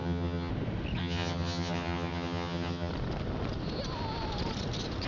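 Heavy wind buffeting the microphone, a loud steady rumbling rush.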